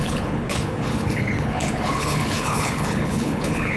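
Wet, squishy eating sounds: rice and curry being mashed together by hand on a steel plate and chewed, with short sharp clicky smacks every second or so.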